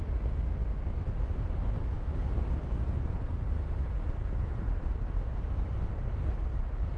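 Wind and road noise from a Honda NC750X DCT motorcycle riding at speed, heard on the rider's camera microphone as a steady low rumble.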